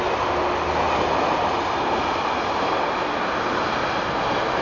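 Freight train hauled by an electric locomotive rolling past, a steady noise of wheels on the rails.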